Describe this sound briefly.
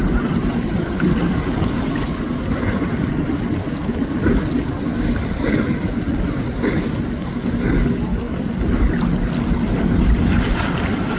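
Wind buffeting the microphone over the rumble of a boat on open water.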